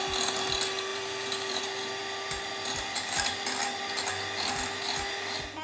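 Electric hand mixer running at a steady speed, its beaters whisking beaten eggs in a glass bowl, with a constant motor hum and light ticking. It switches off just before the end.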